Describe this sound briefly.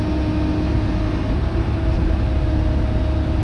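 Hydraulic excavator's diesel engine running under load, heard from inside the cab: a steady low rumble with the hydraulic pumps' whine wavering slightly as the boom, arm and bucket are worked, and a few faint clicks.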